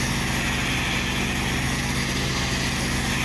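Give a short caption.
Pressure washer running steadily, its engine droning under the constant hiss of the high-pressure water spray on brick.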